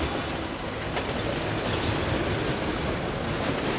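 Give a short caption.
CSX freight train rolling past on the rails: steady, loud wheel-on-rail noise with a few sharper clicks along the way.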